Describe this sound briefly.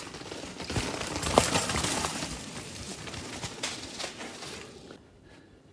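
Mountain bike riding down a rocky dirt trail and passing close by: tyres crunching over dirt and rock, with clicks and knocks from the bike jolting over the rocks.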